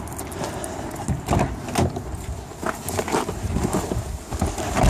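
Clicks and knocks as a person gets into a car, then the car door shutting with a heavy thump near the end.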